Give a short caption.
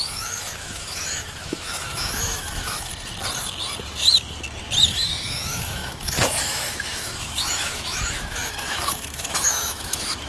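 High-pitched whine of a radio-controlled car's brushless electric motor (6900 kV, Mamba Max system), rising and falling in pitch again and again as the car accelerates and slows.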